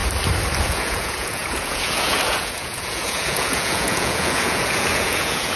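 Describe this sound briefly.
Shallow surf washing up over wet sand and draining back.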